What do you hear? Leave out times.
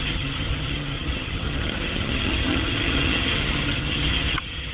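Off-road dirt bike engine running as it is ridden over a rough trail, the revs rising and falling. A deep rumble runs underneath.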